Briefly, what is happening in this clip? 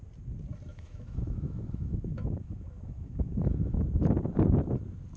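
Footsteps through wet salt-marsh grass and mud, with grass rustling and irregular low thumps.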